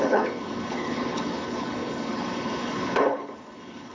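A light knock at the start and a sharp, louder knock about three seconds in, over a steady background hum.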